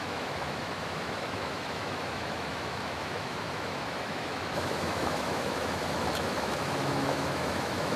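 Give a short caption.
Mountain stream rushing steadily over rocks and small cascades.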